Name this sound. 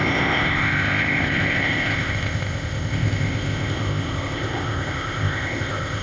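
ATV engine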